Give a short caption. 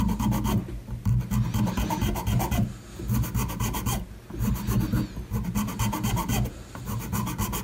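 A small needle file rasping back and forth on a small wooden model part clamped in a vise, in runs of quick strokes with short pauses between them.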